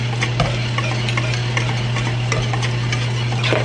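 Wire whisk stirring vanilla pudding as it thickens in a stainless steel pot, with light irregular clicks of the whisk against the metal. A steady low hum runs underneath.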